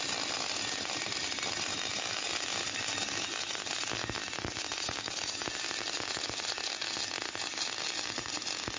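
Electric arc welding: a dense, steady crackling and sizzling of the welding arc, which cuts off just before the end.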